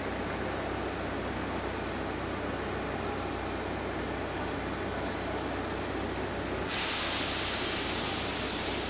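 Trolleybus and street traffic noise on a wet city street: a steady rumble and hiss. About two-thirds of the way in it turns louder and brighter for a couple of seconds, and a steady tone comes in near the end.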